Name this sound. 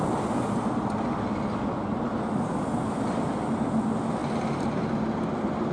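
road traffic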